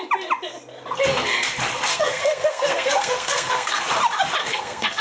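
Baby slapping the bathwater with its hands, a run of splashes starting about a second in, with laughter over it.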